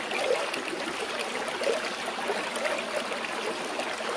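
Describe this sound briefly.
Water of a stream flowing steadily, an even rush with many small irregular splashes and no break.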